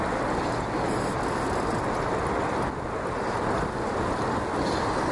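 Steady wind buffeting the microphone, a low, even rushing with no distinct events.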